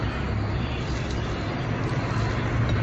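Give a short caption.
A steady low hum with a faint hiss above it.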